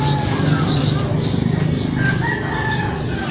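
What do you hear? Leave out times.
Rooster crowing: two drawn-out calls.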